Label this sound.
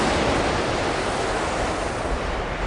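surf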